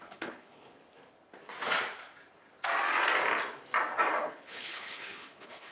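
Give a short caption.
Packaging waste being gathered up and cleared away by hand.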